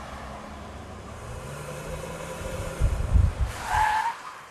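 Volvo C30 driven fast, its engine running and rising in pitch as it speeds up. There are a few heavy thumps about three seconds in, then a short tyre squeal near four seconds.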